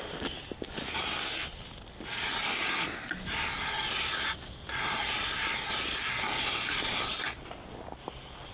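Rubbing and scraping handling noise, in long stretches of a second or two with short breaks, and a few sharp clicks. It is most likely the knit hat and winter jacket rubbing against the camera as the wearer moves.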